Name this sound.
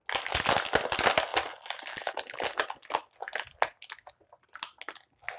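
plastic packaging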